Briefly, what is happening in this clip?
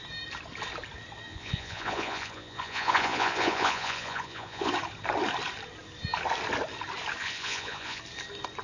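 Splashing and sloshing of muddy shallow water in irregular bursts, from someone wading and working through it by hand.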